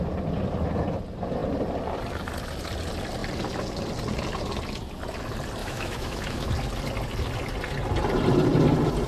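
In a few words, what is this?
car wash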